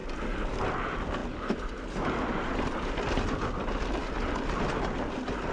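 Mountain bike riding a rocky dirt trail, heard from a camera on the rider. There is a steady rush of wind over the microphone, with the tyres crunching over gravel and many small clicks and rattles from the bike. One sharper knock comes a little before one and a half seconds in.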